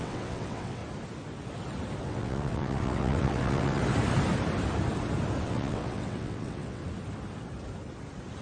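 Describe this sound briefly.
Ocean waves washing onto a shore.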